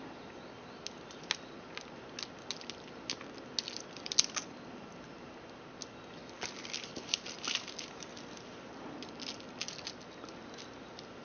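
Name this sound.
beads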